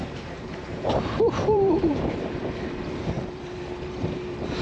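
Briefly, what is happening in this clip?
Wind rushing over the microphone over the steady hum of the boat's engine.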